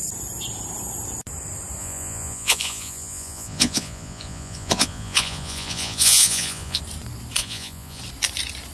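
Hand pruning shears snipping through small tree branches: a string of sharp snaps, irregularly spaced, starting about two seconds in.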